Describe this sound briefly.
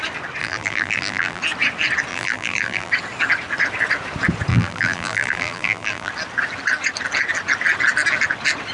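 A flock of ducks quacking, many short calls overlapping densely.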